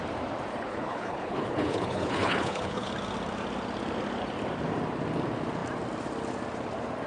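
Steady low hum of a distant engine over wind noise on the microphone, with a short louder noise about two seconds in.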